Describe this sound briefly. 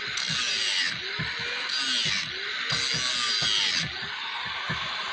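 Handheld angle grinder grinding a forged steel sickle blade, the disc biting into the metal.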